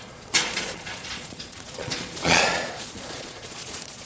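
Rustling and crackling of a plastic glove and a feed sack against straw bedding as hands work at a lambing ewe. A sudden rustle comes about half a second in, and another rough burst comes around the middle.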